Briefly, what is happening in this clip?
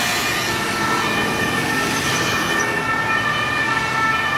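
Several French two-tone police sirens sounding at once, each alternating between a high and a low note, out of step with one another, over street traffic. A steady high tone runs under them.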